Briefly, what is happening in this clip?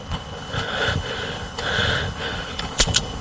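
Revolver hammer snapping down on an empty chamber in Russian roulette.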